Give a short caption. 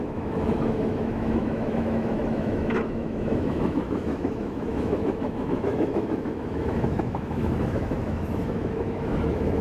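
Freight train cars rolling past close by: a steady rumble with wheels clicking over rail joints.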